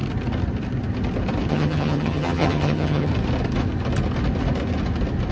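Steady rain on a parked car, heard from inside the cabin as an even hiss with a few faint ticks over a low steady hum.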